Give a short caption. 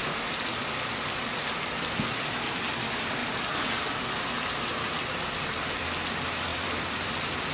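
Heavy rain falling steadily in a dense, even hiss.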